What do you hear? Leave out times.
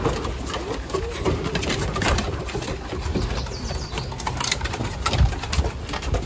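Low, grumbling play-growls from shepherd-husky mix puppies and adult dogs, mixed with irregular clicks of claws and paws on wooden deck boards.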